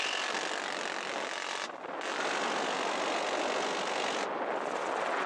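Door-mounted M134 minigun, an electrically driven six-barrel Gatling gun, on a UH-1Y Venom helicopter firing long continuous bursts, broken briefly about one and a half seconds in. The helicopter's engine and rotor noise runs underneath.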